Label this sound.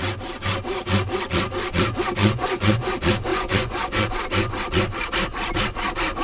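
hand saw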